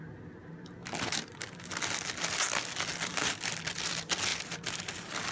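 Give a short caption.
A clear plastic bag crinkling and crackling as it is handled, in irregular sharp rustles.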